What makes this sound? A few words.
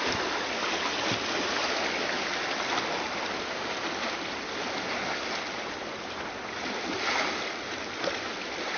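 waves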